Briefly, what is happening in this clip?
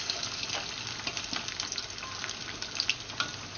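Batter-coated bread slices deep-frying in hot oil: steady sizzling.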